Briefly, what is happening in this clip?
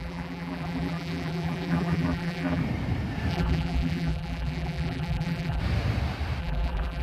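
Jet engines of a landing Vueling Airbus A321 airliner passing along the runway.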